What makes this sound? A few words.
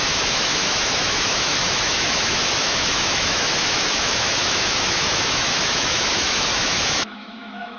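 static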